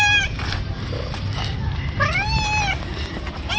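Tabby cat meowing three times: short calls that rise in pitch and then level off, the last cut short at the end. A low steady rumble runs underneath.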